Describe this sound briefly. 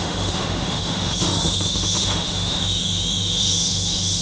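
A steady high-pitched hiss that starts and stops abruptly, over a constant low electrical hum.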